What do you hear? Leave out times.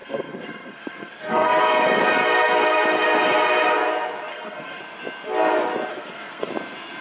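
Air horn of the lead CSX CW44AH (GE ES44AH) diesel locomotive sounding the grade-crossing signal as the freight train comes in.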